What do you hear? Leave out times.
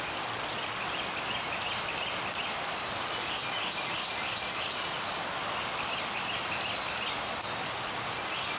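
Small songbirds calling: short trilled phrases repeated several times, with scattered thin high chips, over a steady outdoor hiss.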